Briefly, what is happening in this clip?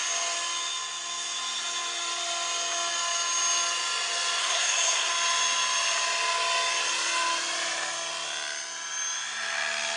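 Flybarless radio-controlled model helicopter in flight: a steady whine from its motor and rotors that swells and fades in loudness as it moves about, with sweeping shifts in tone as it passes by.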